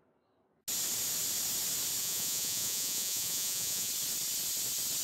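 Pressure cooker letting off steam through its weighted vent, the cooker's 'whistle': a loud, steady hiss that bursts in suddenly about a second in and keeps on. It signals that the cooker has reached full pressure, counted as one whistle in cooking the potatoes.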